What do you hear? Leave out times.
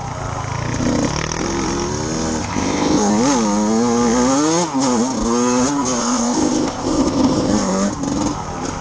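Yamaha YZ125 two-stroke dirt bike engine running hard, its revs rising and dropping again and again with the throttle.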